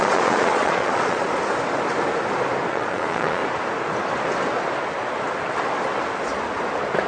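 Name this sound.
sea waves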